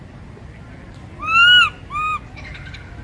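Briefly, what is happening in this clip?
Baby long-tailed macaque crying for its mother: four shrill, arched coo-calls in quick succession.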